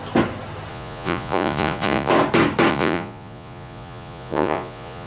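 Hammer blows on a cable clip's nail, fixing a power cord to a wooden table top. Two light taps, then a run of seven sharp blows at about four a second, and one more blow about four and a half seconds in.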